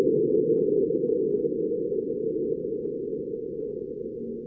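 Sped-up sonification of the likely marsquake recorded by NASA InSight's SEIS seismometer on Mars: a low rumble, strongest at the start and slowly fading away.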